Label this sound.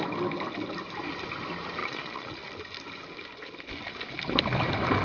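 scuba bubbles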